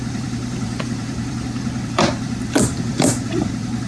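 Three sharp plastic clicks a little over two seconds in, about half a second apart, as an Elmer's clear glue bottle is handled and opened, over a low steady hum.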